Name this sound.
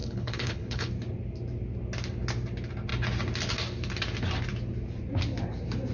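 packet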